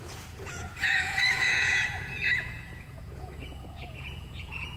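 A rooster crowing once, faintly, starting about a second in and lasting about a second and a half.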